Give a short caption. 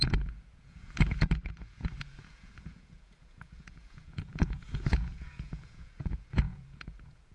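Paraglider wing's nylon canopy fabric rustling and crinkling as it is handled and gathered on the ground, in irregular bursts with low bumps and rumbles.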